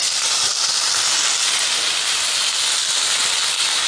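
Chicken breasts and chopped vegetables frying in rapeseed oil in a stainless steel pan: a steady sizzle.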